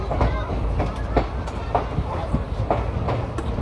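Train running on rails: a steady low rumble with several sharp clacks of wheels passing over rail joints.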